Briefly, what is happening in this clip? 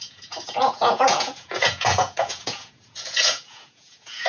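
Irregular metallic knocks, clicks and short squeaks as parts of a BMW M52 inline-six engine on an engine stand are handled and worked loose during teardown.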